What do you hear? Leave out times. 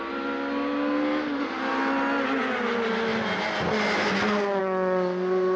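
VW Golf GTI 16V hillclimb race car's four-cylinder engine revving hard, its pitch climbing through each gear and dropping at several gear changes.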